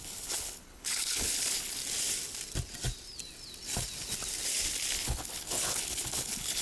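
Dry branches and leaves rustling and crackling as they are handled and laid down, with several sharp knocks of wood on wood.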